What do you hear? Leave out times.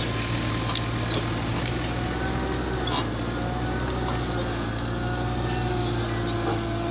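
Diesel engine of a Caterpillar 953 track loader running steadily under load as it pushes into a pile of earth, with a wavering whine over the engine and occasional short clanks.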